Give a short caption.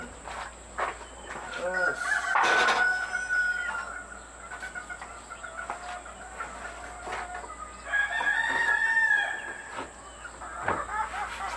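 Chickens calling.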